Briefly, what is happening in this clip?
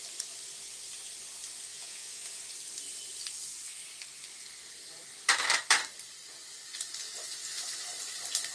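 Chopped onion and garlic sizzling in hot oil over a medium-high gas flame, with a wooden spatula stirring through the pan and making small scattered clicks.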